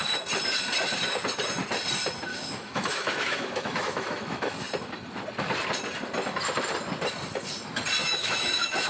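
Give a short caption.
Passenger coaches of a Bangladesh Railway intercity train rolling past close by. The wheels clack over the rail joints and squeal against the rails, over a steady rolling rumble.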